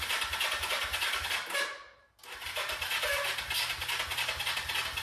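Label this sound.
motorcycle starter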